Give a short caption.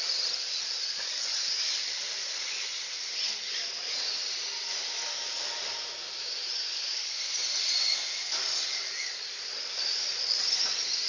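Several Tamiya M-chassis electric RC touring cars racing on carpet: a high-pitched whine from their motors and gears that wavers up and down as they speed up and slow, with a few short knocks.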